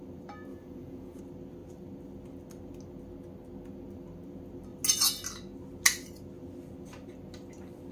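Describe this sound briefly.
A metal fork clinking and scraping against a plate as it presses roasted eggplant flat.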